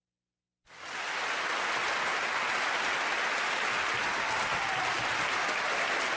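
Crowd applause, many hands clapping, starting about half a second in and holding steady.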